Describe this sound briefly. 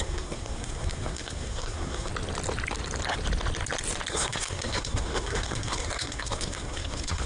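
Close-miked ASMR eating sounds: chewing and biting into spicy whole chicken, with frequent small clicks and ticks.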